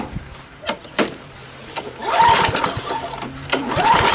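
Kohler Courage engine of a Husqvarna self-propelled push mower being pull-started: a few light clicks, then two pulls of the recoil starter cord, each a short whirring crank that rises and falls in pitch, with no firing. It will not start because the spark plug wire has been left disconnected.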